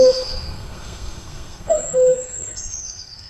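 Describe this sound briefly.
Woodland birdsong.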